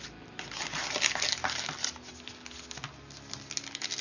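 Trading card pack wrappers crinkling as packs are handled and one is torn open: irregular crackles, thickest about half a second in and near the end.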